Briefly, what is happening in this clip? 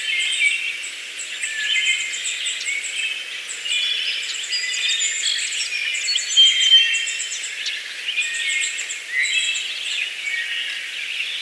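A chorus of many songbirds chirping and singing at once, overlapping short calls with repeated high, rapid trills throughout.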